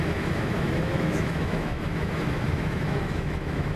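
Boeing 787 Dreamliner's jet engines running at taxi power, heard from inside the passenger cabin as a steady low drone with a rumble underneath.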